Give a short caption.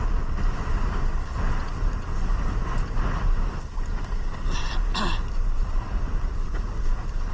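Small outboard-powered fishing boat under way at speed across open-ocean chop: a steady rush of wind on the microphone and water spray over the outboard motor's running.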